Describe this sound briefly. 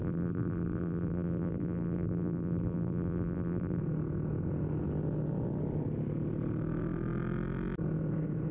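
Yamaha YZF-R25's parallel-twin engine running steadily at low speed, heard through an onboard camera mounted on the bike.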